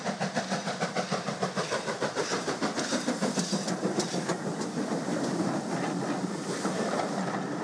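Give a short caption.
Steam locomotive hauling a passenger train, its exhaust beating regularly as it works towards and past the listener.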